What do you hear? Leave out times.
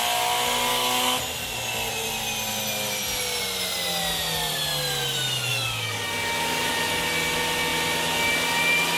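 Mitsubishi Lancer Evolution VIII's turbocharged four-cylinder engine running on an all-wheel-drive chassis dyno, with a high whine that rises and falls with the engine note.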